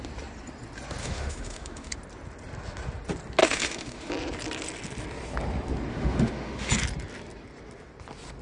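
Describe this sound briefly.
Keys jangling and camera handling noise while walking, with a low rumble of wind on the microphone and scattered sharp clicks.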